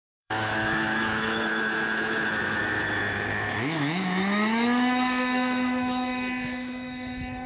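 RC model airplane engine running steadily, then throttling up about three and a half seconds in, its pitch climbing to a higher, steady note. The level drops somewhat near the end as the plane heads away.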